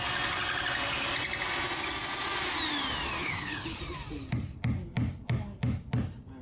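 An electric drill turning a large hole saw on a long bar into wood spins up, runs steadily for about three seconds, then winds down. From about four and a half seconds in, a chisel is hammered into the wood inside the cut circle about three times a second, chopping out the waste.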